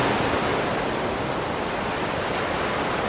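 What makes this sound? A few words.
sea wind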